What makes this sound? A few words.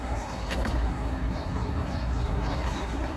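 bird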